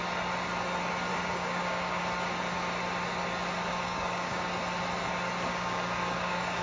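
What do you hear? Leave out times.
Heat gun running: a steady rushing hiss from its fan with a low electric hum.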